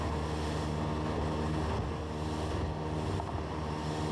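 Evinrude 70 two-stroke outboard running steadily at speed, with the rush of wind and water as the tri-hull runs through chop.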